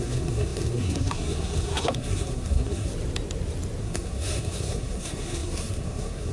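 Chickens scratching and pecking in dry fallen leaves: faint scattered rustles and ticks over a steady low rumble of wind on the microphone.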